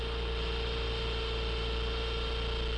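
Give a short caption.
Radio-controlled helicopter's motor and rotor heard from a camera mounted on the airframe: a loud, steady whine whose pitch rises and drops back a few times as the throttle changes.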